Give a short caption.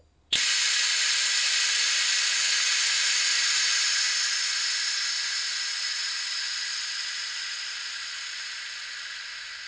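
Compressed air hissing out as the test line on a model engine cylinder is vented.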